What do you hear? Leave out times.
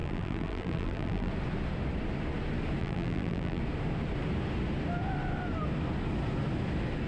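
Wind and tyre noise inside the cabin of a 2018 Tesla Model 3 Performance accelerating flat out past 120 mph.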